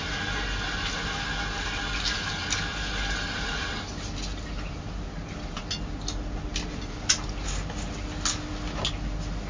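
A steady hum that cuts off suddenly about three and a half seconds in, then scattered light clicks and taps of eating by hand at a table of plates.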